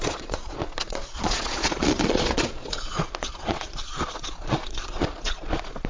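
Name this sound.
ice chewing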